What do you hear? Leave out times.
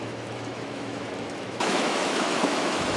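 Steady rushing of floodwater.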